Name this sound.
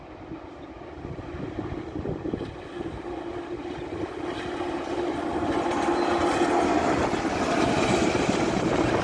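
passenger train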